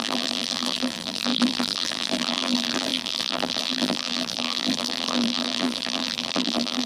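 Used X-ray processing solution sloshing and swirling in a plastic drum as a stick stirs it round, mixing in the added chemical so the silver-bearing sludge will settle out. A steady low hum runs underneath.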